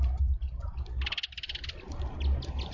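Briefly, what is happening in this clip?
Small birds chirping at a garden feeder: three short bursts of rapid high chirps and some fainter scattered calls, over a steady low rumble.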